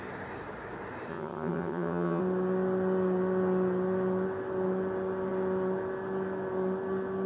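A deep breath drawn in through the nose, then about a second and a half in a woman's steady, low hummed 'mmm' on the out-breath: the bee breath (bhramari pranayama), held at one pitch with a couple of brief dips.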